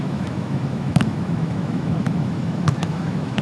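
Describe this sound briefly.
Beach volleyball rally: a few sharp slaps of hands and forearms on the ball.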